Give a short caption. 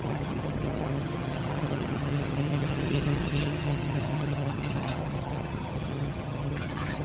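Steel pot of water at a rolling boil, a steady low rumble, with a few light clicks spread through it.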